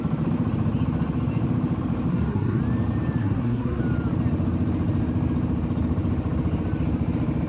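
Boat engine running steadily at a low, even pitch, moving a floating bamboo cottage along the river.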